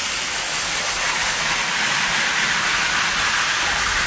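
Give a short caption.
Steam locomotive letting off steam.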